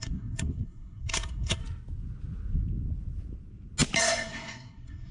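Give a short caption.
Suppressed ZEV OZ9c 9mm pistol firing a string of sharp cracks at uneven intervals.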